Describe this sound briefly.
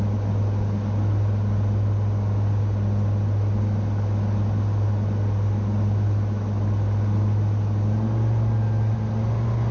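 A rigid inflatable boat's outboard engine running at speed, a loud steady drone. Its pitch shifts a few times.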